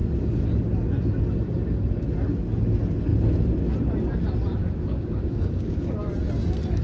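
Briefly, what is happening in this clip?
Steady rumble of a Vande Bharat Express electric multiple-unit train running at speed, heard from inside the coach.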